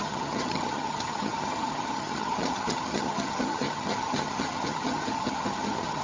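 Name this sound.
pencil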